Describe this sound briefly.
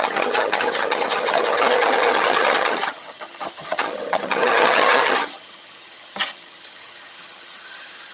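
Electric domestic sewing machine stitching through layered fabric in two runs.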